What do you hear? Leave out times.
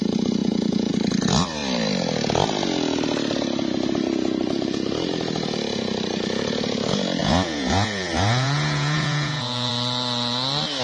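Two-stroke chainsaw felling a teak tree.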